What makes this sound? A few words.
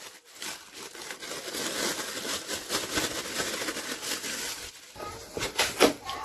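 plastic bag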